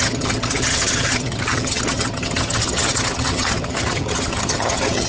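Clear plastic packaging bag crinkling in irregular crackles as a diamond painting canvas is handled inside it.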